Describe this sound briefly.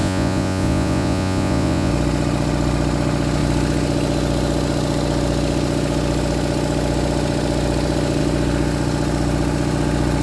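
1965 Owens generator's engine running steadily on a mix of compressed hydrogen and oxyhydrogen (HHO) gas, holding one even speed.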